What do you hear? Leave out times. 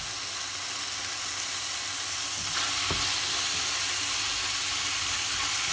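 Beef, celery and pineapple sizzling over high heat in a stainless steel frying pan, stir-fried with a wooden spatula that scrapes and clicks against the pan.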